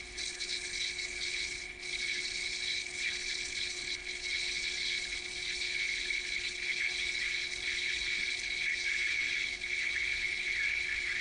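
Sherline lathe running while a parting tool cuts off a brass ratchet wheel: a steady motor whine with a high cutting hiss, a little stronger in the second half.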